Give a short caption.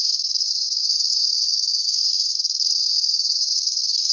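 Insect chorus: a steady high-pitched trill.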